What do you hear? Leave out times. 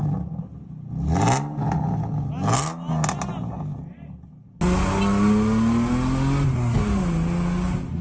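Mazda RX-8 twin-rotor Wankel engine on a test run after a fuel pump replacement. It is first revved in three quick blips over its idle.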